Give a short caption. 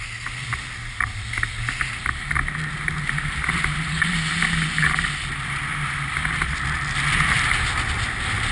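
Skis scraping and carving on groomed, hard-packed snow during a downhill run, with wind rumbling on the camera's microphone.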